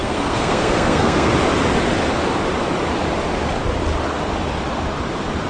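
Small Mediterranean waves breaking and washing up on a sandy beach: a steady rush of surf.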